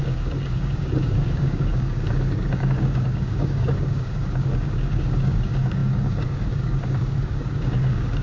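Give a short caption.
Outboard motor on a small skiff running steadily at cruising speed, with the boat moving across open water.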